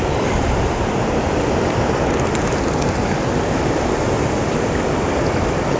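Steady rush of fast river water through rapids, with a brief run of faint clicks about two seconds in and a sharper click near the end.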